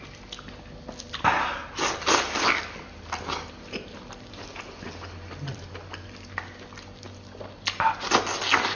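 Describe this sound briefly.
Close-up eating sounds: chewing and mouth noises on tender stewed beef eaten by hand, broken by several louder short bursts, with light knocks of a steel dipping bowl.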